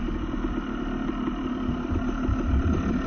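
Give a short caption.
Off-road motorcycle engine running while being ridden, the throttle rising and falling.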